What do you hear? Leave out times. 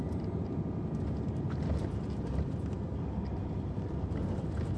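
Detroit Diesel Series 60 engine of an MCI D4000 coach bus running as the bus drives, heard from inside the bus, its low note swelling a few times. Short rattles and clicks come through over it.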